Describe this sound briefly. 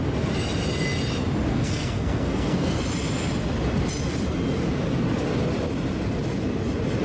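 Autorack cars of a freight train rolling by: a steady, loud rumble of steel wheels on rail.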